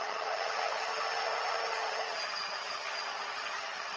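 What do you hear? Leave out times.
Wet/dry shop vacuum motor running steadily with a high whine while its hose sucks up fine white powder.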